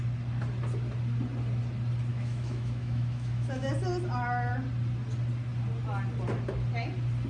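Scattered, indistinct talk from women in a small room over a steady low hum.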